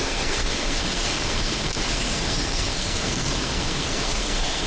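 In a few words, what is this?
bird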